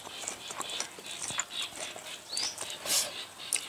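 Close-miked eating sounds: irregular crunching, smacking and mouth clicks while chewing, with two short high rising chirps, one at the start and one about two and a half seconds in.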